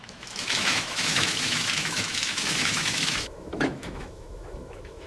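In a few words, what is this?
pouring water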